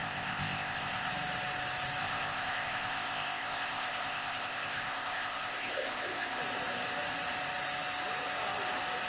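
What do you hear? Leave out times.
An 8-axis CNC drilling machine running steadily in automatic mode, its spindle drilling holes around a pitch circle in a cast housing, with a steady whine over the machine noise.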